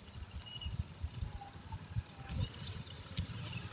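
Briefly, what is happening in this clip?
Steady, high-pitched buzz of insects, with a low, uneven rumble underneath.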